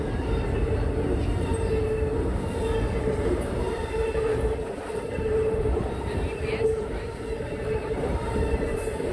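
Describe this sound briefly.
Diesel freight locomotive horn sounding two blasts.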